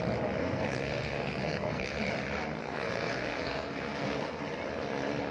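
A pack of motocross bikes racing, many engines running at once in a steady, dense din.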